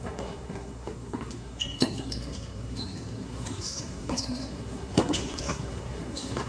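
Tennis balls striking and bouncing on a hard court: scattered sharp knocks, the loudest about five seconds in.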